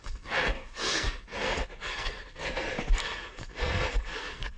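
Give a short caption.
A running orienteer's heavy, rapid breathing close to the head-mounted microphone, with the thud of footfalls on the forest ground underneath.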